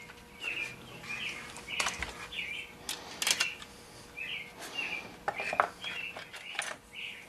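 Light clicks and knocks of plastic and metal as a chainsaw's handle and mounting bolt are fitted by hand. A bird chirps repeatedly in the background, short chirps about every half second to a second.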